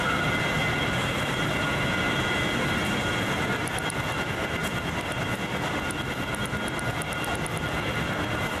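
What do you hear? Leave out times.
Steady low city rumble with several steady high-pitched tones held throughout, of the kind PANN takes for trains.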